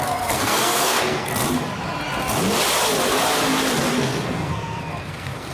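Monster truck engine revving hard as the truck spins in circles on dirt, the revs rising and falling; loudest from about half a second in, easing off after the middle, with a short loud burst near the end.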